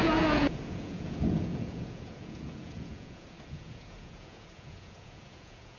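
Heavy rain and a rushing flood torrent that cut off suddenly less than a second in, leaving a low rumble that slowly fades away.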